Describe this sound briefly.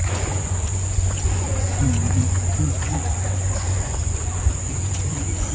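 Steady high-pitched insect drone in tropical forest, over a low rumble of wind and handling on the microphone.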